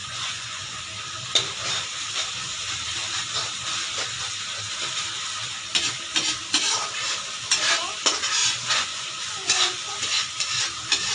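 Ground onion-and-spice masala paste sizzling as it fries in oil in a kadai, stirred with a spatula that scrapes and taps against the pan. The taps come often in the second half.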